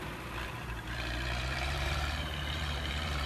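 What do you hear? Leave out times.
Belarus MTZ tractor diesel engines running hard under load, pulling through deep mud.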